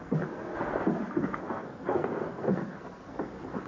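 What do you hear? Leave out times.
A scuffle on a bed: irregular thumps and rustling of bodies and bedclothes, with short grunts, over the hiss of an old film soundtrack.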